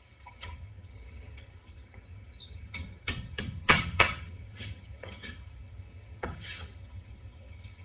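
Scattered knocks and clinks of kitchen utensils and dishes on a countertop while raw chicken is being cut up, a quick run of the loudest knocks about three to four seconds in.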